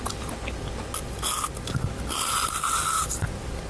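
Close-up chewing and crunching of a chocolate-coated ice cream bar, in a few short noisy bursts with small mouth clicks between them.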